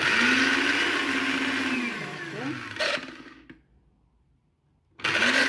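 Countertop blender grinding cilantro, parsley and garlic: the motor runs steadily for about two seconds, then winds down with falling pitch and stops. A second short pulse starts near the end, rising in pitch as the motor spins up.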